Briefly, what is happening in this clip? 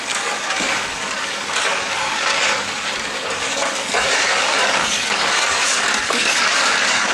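Battery-powered plastic toy train running along plastic toy track, its motor and wheels making a continuous uneven rattle and clatter.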